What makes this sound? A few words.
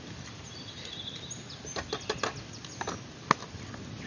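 outdoor ambience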